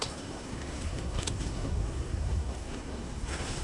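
A few light clicks and scrapes of a utensil in a small metal pot while salad is stirred and eaten, with a cluster of clicks near the end.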